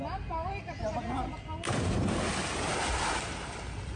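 A person plunging into a river from an overhanging mangrove tree: a sudden loud splash about two seconds in that dies away over about a second and a half, after voices calling.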